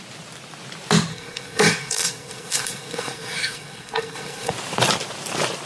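Small hatchet chopping and splitting a stick into kindling: a run of sharp wooden chops and cracks, the two loudest about a second and one and a half seconds in, then lighter uneven strikes.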